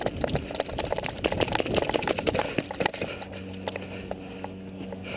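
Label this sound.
footsteps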